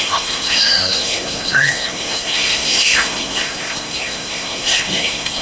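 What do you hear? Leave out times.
Many birds chirping and calling in short, quick notes over a steady high insect drone.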